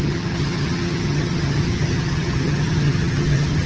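PDQ LaserWash 360+ touchless in-bay car wash machinery running: a steady low rumble with a constant motor hum, growing a little louder near the end.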